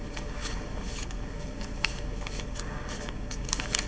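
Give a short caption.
Origami paper rustling and crinkling faintly as hands fold and crease it, with scattered small clicks of the paper.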